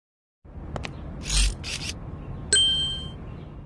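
Two faint clicks and two short rustling bursts, then a single bright metallic ding about two-thirds of the way in that rings for about half a second before fading.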